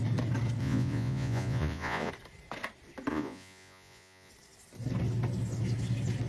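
Twin-tub washing machine's electric motor running with a steady low hum, stopping about one and a half seconds in and starting again about four and a half seconds in, as a wash cycle does. Light clatter and knocks in the pause.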